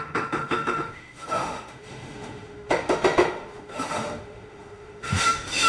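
Steel mason's trowel scraping mortar and tapping clay bricks into place on the top course of a brick wall, in several bursts of clinks and scrapes with a short metallic ring, the loudest near the end.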